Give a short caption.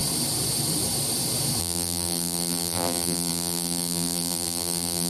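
Brass gas torch burning with a steady hiss.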